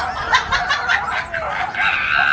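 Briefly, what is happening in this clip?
People laughing in high-pitched bursts, without words.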